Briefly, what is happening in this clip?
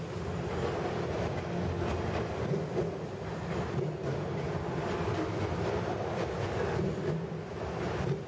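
Autorack freight cars rolling past: a loud, steady rumble of steel wheels on the rails, with scattered sharp clicks as the wheels cross rail joints.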